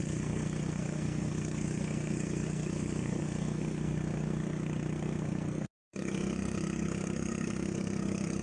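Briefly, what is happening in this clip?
Motor of a small wooden river boat running steadily under way.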